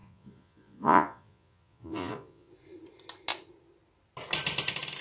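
Kitchen handling sounds: a metal spoon clinks sharply against a glass bowl at the very start, then a few soft knocks and taps. Near the end comes a louder scraping rattle lasting about a second.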